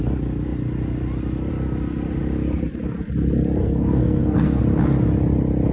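Motocross bike engine running steadily while riding; about three seconds in it briefly eases off, then picks up and runs louder. A couple of short clicks sound a little later.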